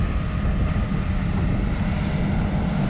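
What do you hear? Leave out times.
A drone's motors and propellers humming steadily, with wind rush.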